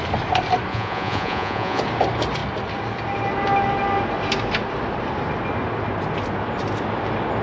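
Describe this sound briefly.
Light metallic clicks and clinks of a carburetor being set onto the intake manifold studs and its linkage being handled, scattered over a steady background rumble.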